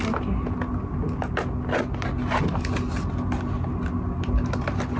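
Steady low background hum from an unseen source, over which cardboard packaging and a plastic scraper are handled with many short clicks, crackles and scrapes.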